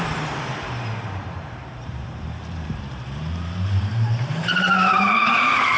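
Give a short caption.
The Nissan Skyline R34's RB25DET turbocharged straight-six revs hard while its rear tyres squeal without a break through donuts.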